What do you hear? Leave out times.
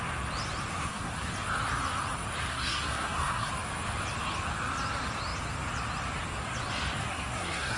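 A large flock of birds calling, many short calls overlapping without a break, over a steady low rumble.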